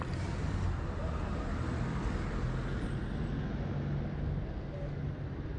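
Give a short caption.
Street traffic noise with a steady low engine hum from cars nearby.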